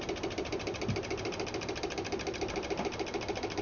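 Electromechanical relay clicking in a fast, even rhythm, switched on and off by a flip-flop circuit at a 50% duty cycle.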